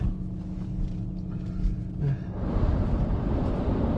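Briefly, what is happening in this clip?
An engine running with a steady hum.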